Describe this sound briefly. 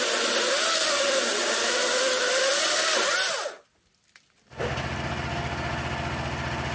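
Small two-stroke chainsaw running and cutting into a log.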